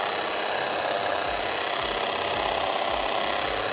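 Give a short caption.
Scarlett 180 W electric hand mixer running with its two wire whisk beaters in eggs, loud and steady. The noise comes from the beaters striking the base of a bowl that is too small, not from the motor.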